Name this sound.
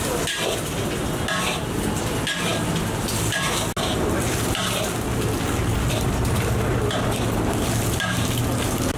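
stir-frying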